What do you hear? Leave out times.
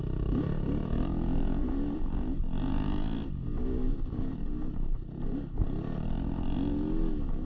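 Yamaha YZ250X two-stroke single-cylinder dirt-bike engine under load on trail, its pitch rising and falling over and over as the throttle is worked on and off.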